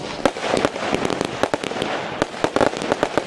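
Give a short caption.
A 100-shot, 20 mm consumer firework cake firing shot after shot.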